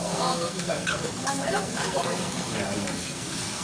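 Fried rice sizzling on a hibachi flat-top griddle as the chef stirs and works it, with a few sharp taps in the first half. Faint voices chatter in the background.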